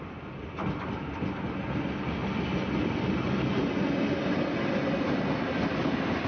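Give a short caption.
A freight train hauled by a Chichibu Railway Deki 300-class electric locomotive passes close by, pulling a long string of hopper wagons loaded with limestone. The wheels give a rhythmic clickety-clack over the rail joints.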